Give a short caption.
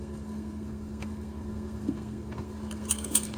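Small glass sample bottles, a glass pipette and a beaker clicking and tapping as they are handled on a table, in two short runs of quick knocks, over a steady low hum.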